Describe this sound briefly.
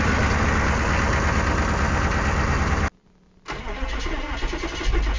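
Chevy 6.5-litre V8 diesel cold-starting at −3°F.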